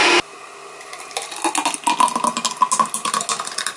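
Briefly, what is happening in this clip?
Royal Vale countertop blender blending chunks of apple and kiwi into juice. It gives a short burst, pauses briefly.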